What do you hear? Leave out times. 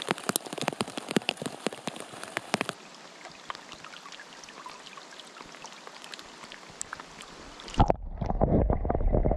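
Heavy rain pattering on the river and close surfaces, with many sharp drop ticks.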